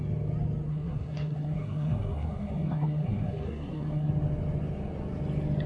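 A motor running at a steady low hum, swelling slightly now and then.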